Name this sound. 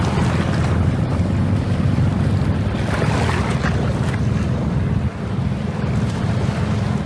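sea waves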